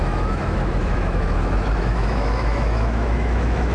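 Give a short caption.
Diesel farm tractors driving slowly past one after another, a steady low engine drone whose note changes as each tractor gives way to the next.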